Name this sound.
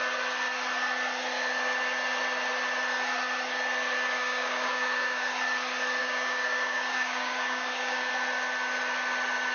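hair dryer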